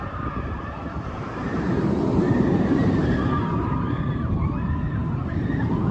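Giant inverted boomerang roller coaster running: a loud rushing rumble that swells about one and a half seconds in, with voices crying out over it.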